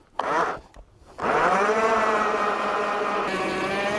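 ION battery-electric ice auger drilling a hole in the ice: a brief whir of the motor, then from about one and a half seconds in it runs steadily, its pitch sagging slightly about halfway.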